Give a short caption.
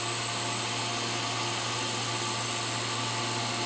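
Citizen Cincom M32 VIII sliding-headstock CNC lathe machining metal.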